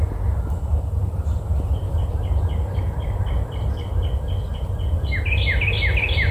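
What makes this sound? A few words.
songbird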